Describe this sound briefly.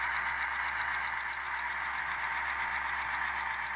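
HO scale Norfolk Southern diesel locomotive model running slowly while pulling a string of freight cars, giving a steady diesel engine running sound from its small onboard speaker.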